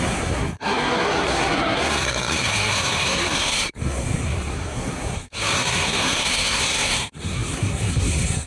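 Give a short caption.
Wind and sea noise on the beach, heard as a steady rushing hiss through seven short edited clips, each cut off abruptly.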